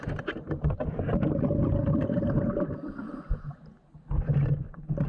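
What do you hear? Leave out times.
Underwater sound from a diver's camera: muffled rumbling and churning of water, swelling loud and fading several times, with a steady hum underneath.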